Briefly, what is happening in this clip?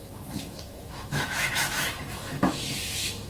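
Kitchen knife cutting raw fish on a wooden cutting board: a few soft scraping strokes and taps of the blade on the board.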